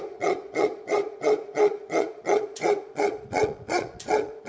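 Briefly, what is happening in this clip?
Bakarwal dogs barking.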